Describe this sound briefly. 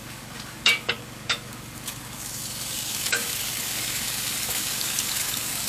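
Egg frying on a hot flat steel griddle, with a steady sizzle throughout.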